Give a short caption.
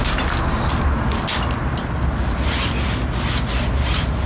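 Damp microfiber cloth wiped over window screen mesh: soft scratchy rubs in short strokes, over a steady low rumble.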